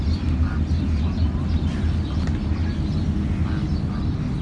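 Aviary ambience: faint, scattered chirps of birds over a steady low rumble.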